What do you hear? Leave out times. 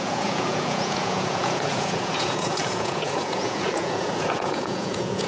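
Dry leaf litter rustling and pattering as infant long-tailed macaques scamper over the forest floor.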